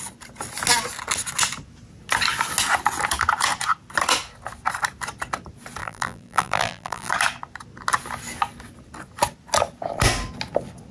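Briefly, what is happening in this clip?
Olympus Trip AF 30 DX compact film camera being handled: sharp plastic clicks and scraping as its battery door and film back are worked and a 35 mm film cartridge is fitted. The sounds come in short bursts with quiet gaps.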